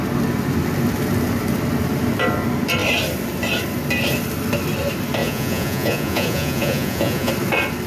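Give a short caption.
Minced garlic sizzling in hot oil in a wok while it is sautéed until fragrant.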